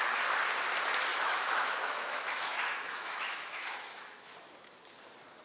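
Audience applauding, a dense clapping that dies away about four seconds in.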